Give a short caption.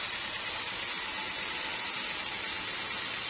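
Band sawmill blade running through a large bayur (wadang) log, making a steady, even hiss.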